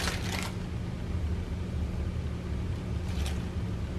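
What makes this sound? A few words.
plastic bag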